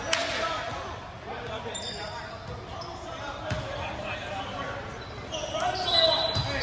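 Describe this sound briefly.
Basketball game in a large gymnasium: a basketball bouncing on the hardwood floor and indistinct voices of players and spectators carrying through the hall.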